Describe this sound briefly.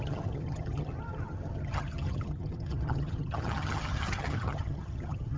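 Wind rumbling on the microphone over water splashing and lapping as a snorkeller slips into a lake and swims away.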